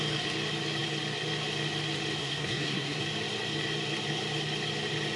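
Cuisinart 14-cup food processor running continuously, a steady motor hum with a higher whine, as its blade grinds grated Parmesan, pine nuts, salt and pepper into a dry paste.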